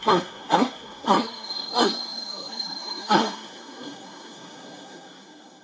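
Ride-on model of the narrow-gauge steam locomotive 99 7244 chuffing as it slows to a stop. The beats spread out from about two a second to a last chuff about three seconds in, followed by a faint hiss that fades away.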